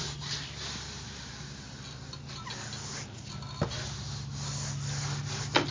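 Marker writing being wiped off a whiteboard by hand: a steady rubbing, with two short knocks against the board about three and a half and five and a half seconds in.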